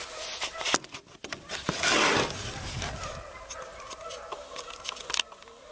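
Beagles baying faintly in the distance, a wavering howling pack voice that runs on through the second half, with a loud rustling rush about one and a half seconds in and a few knocks of the camera being handled.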